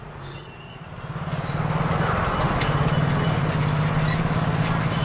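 A motor vehicle's engine running close by, growing louder about a second in and then holding a steady hum.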